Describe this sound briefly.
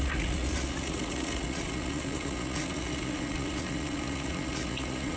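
Steady mechanical hum of a small computer fan running inside a still-air incubator.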